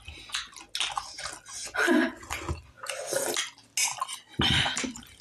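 Close-up eating sounds: soup slurped from a spoon, chewing, and a metal spoon clinking against a steel bowl, in short irregular bursts.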